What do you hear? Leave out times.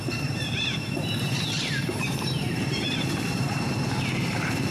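Outdoor ambience: a steady high-pitched insect drone.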